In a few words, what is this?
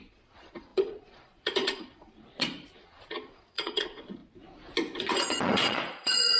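wrench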